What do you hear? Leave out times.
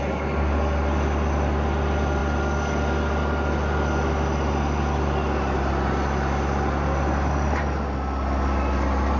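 Caterpillar D6C crawler bulldozer's diesel engine running steadily under load as the blade shoves a large boulder.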